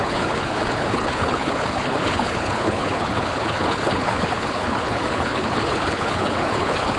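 Steady rush of stream water in a rocky pool, with splashing as a swimmer dives under.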